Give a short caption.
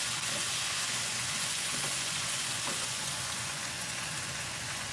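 Sliced onions and vegetables frying in olive oil in a nonstick pan: a steady sizzle, with occasional sharp clicks as diced aubergine is tipped in from a metal tray and the vegetables are stirred with a wooden spoon.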